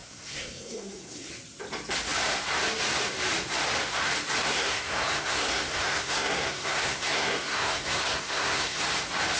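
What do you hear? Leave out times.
Long-handled scrub brush scrubbing a wet, soapy shag rug on a tile floor.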